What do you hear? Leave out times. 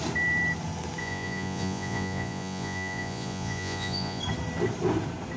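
Komatsu PC210 excavator's diesel engine running under load as it tracks onto a lowboy trailer.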